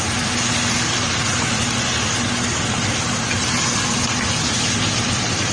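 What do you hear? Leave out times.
Chicken pieces sizzling in an enamel pot, with a few louder stretches of noise as they are stirred with a wooden spoon, over a steady low hum.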